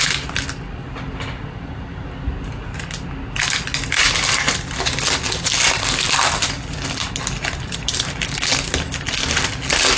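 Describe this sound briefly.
Foil trading card pack wrappers crinkling as hands work them open.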